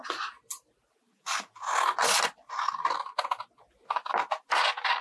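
Scissors cutting a sheet of cardboard in a string of short snips and scrapes, the loudest about two seconds in and near the end.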